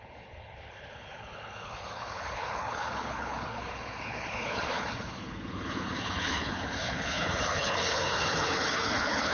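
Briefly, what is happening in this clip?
A Bombardier CRJ-700 regional jet's rear-mounted turbofans on landing approach, passing low overhead.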